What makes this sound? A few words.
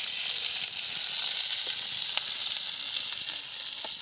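frying fish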